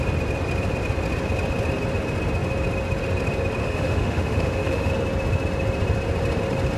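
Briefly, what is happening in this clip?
Diesel locomotives of a multiple-headed train idling, led by Class 20 D8059, whose English Electric engine gives a steady low rumble under a high turbocharger whistle.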